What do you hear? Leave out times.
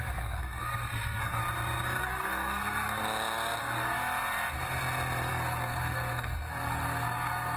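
Race car engine under load, heard from inside the open cockpit. Its pitch climbs again and again as the car accelerates, with brief breaks a few times.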